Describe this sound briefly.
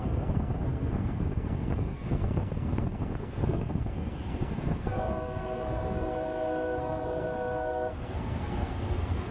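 Loram RG-401 rail grinder train passing close with its grinding stones working the rail: a loud, dense rushing and rasping noise over a low rumble.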